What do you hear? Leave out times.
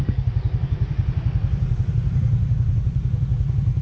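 A small engine running steadily at idle, a fast even low throb.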